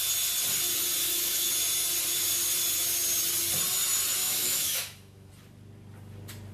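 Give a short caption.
Power drill boring holes through the hollow roof-support strut of an EZ-GO golf cart.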